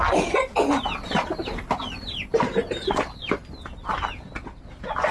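Chickens calling: a string of short, high peeps that fall in pitch, several a second, with a few scattered knocks among them.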